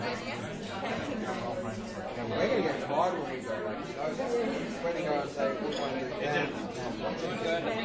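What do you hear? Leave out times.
Many people talking at once in small table groups, a steady hubbub of overlapping conversations in a large function room.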